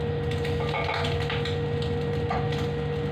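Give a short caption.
Metal utensil clinking and scraping against pots while cooked chicken is moved into a pot of rice.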